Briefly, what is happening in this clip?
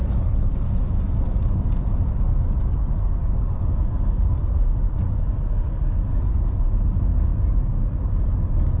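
Car driving slowly on a dirt road, heard inside the cabin: a steady low rumble of tyres and engine.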